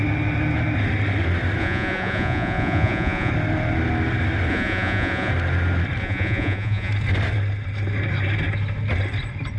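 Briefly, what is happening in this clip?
Onboard sound of a 602 sportsman dirt modified's GM 602 crate V8 running on track.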